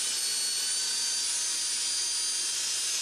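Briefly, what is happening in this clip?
Cordless drill spinning a wire brush against the valve area of a 2003 Honda Shadow 750 cylinder head, cleaning off rust. The motor's whine wavers in pitch as it works.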